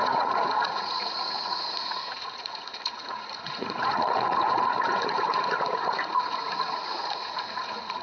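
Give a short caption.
A scuba diver breathing through a regulator underwater.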